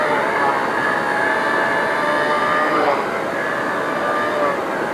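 XK K100 micro helicopter's brushed electric motors and rotors whining steadily in flight, several tones at once. The pitch dips briefly about three seconds in, then recovers.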